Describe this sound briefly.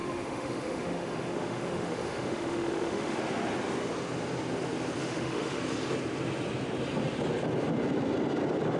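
CapeFLYER passenger train rolling past the platform and gathering speed, a steady rumble of wheels with high thin whining tones that climb slowly in pitch.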